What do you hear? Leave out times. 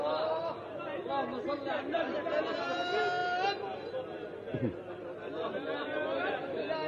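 A crowd of listeners at a live Quran recitation calling out and chattering in many overlapping voices, the audience's acclaim after a recited verse.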